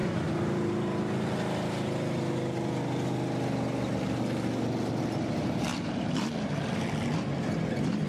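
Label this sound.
race car engine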